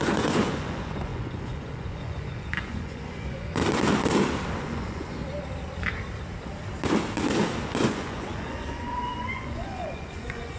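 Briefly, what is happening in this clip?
Aerial firework shells bursting.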